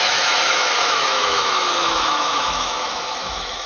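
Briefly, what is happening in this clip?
Angle grinder grinding down fresh welds on metal.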